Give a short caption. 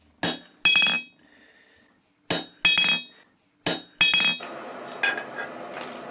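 Blacksmith's hammer striking a hand-held punch on a hot horseshoe on the anvil.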